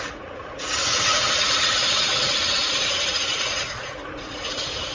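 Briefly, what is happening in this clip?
Hand-held turning tool cutting into a wooden blank spinning on a wood lathe.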